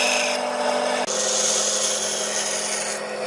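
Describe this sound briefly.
Band saw running and cutting through a square pine post, a steady motor hum under the rasping cut.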